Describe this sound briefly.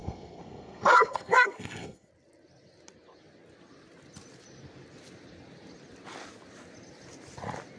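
A dog barking in short barks: a pair early.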